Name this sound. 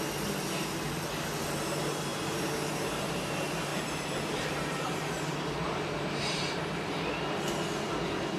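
RC truck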